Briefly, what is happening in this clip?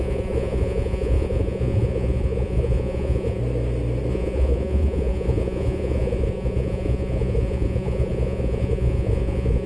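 Robin light aircraft's piston engine and propeller droning steadily, heard from inside the cockpit.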